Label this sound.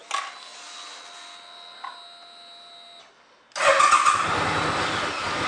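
motorcycle engine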